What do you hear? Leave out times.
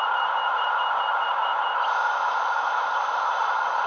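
DCC sound decoder in a model Class 156 Sprinter diesel unit playing the idling engine through a small speaker.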